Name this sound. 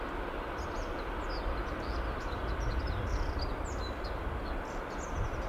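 birds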